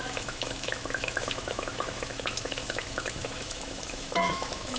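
Battered green tomato slices frying in hot oil in a skillet: a steady, quiet crackle and sizzle. One brief louder sound comes near the end.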